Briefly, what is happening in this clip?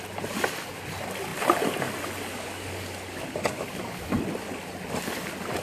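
Prototype suction dredge at work: water and gravel gush from its plastic pipe into a bucket sieve.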